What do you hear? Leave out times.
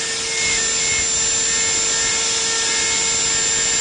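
Spindle of a homemade CNC router running at speed while its bit carves lettering into a wooden board: a steady whine over the hiss of the cutting.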